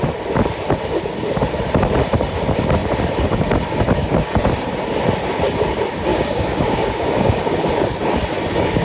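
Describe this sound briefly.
Train running at speed, heard from aboard: a steady rumble of steel wheels on rail with the clickety-clack of wheels passing over rail joints.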